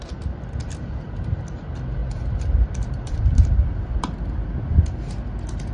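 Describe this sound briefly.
Hand peelers scraping the skin off raw green mangoes: a steady run of small, sharp scraping clicks.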